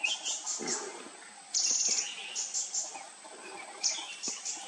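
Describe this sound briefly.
Small forest birds chirping and calling, with several short bursts of splashing from bulbuls and a grey-headed canary-flycatcher bathing in a shallow stream.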